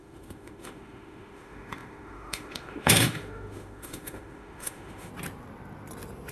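Hands handling a small cardboard piece with short plastic straw segments taped to it: scattered light clicks and rustles, with one louder sharp knock a little past the middle.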